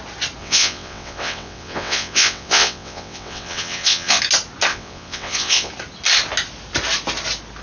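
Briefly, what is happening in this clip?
Gamo Swarm Maxxim break-barrel air rifle being test-fired.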